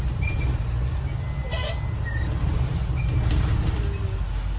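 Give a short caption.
Street traffic: a steady low rumble of passing vehicles, likely including a bus.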